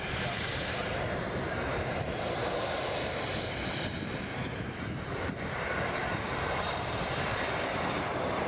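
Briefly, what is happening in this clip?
Jet airliner's engines passing close overhead as it climbs out.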